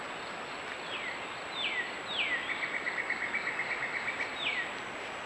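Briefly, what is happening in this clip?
Songbirds singing at dawn.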